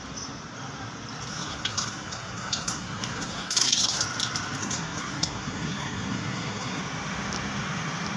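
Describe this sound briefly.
Water running from a tap and splashing as hands scoop it onto a face, with a few louder splashes along the way.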